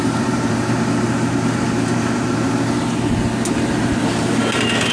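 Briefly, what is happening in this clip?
Convection oven fan running with a steady hum, heard through the open oven door.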